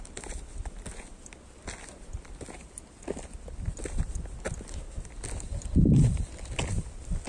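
Footsteps on dry, cracked clay ground, an irregular series of short scuffs about one every half second to second. There is one louder, deeper thump about six seconds in.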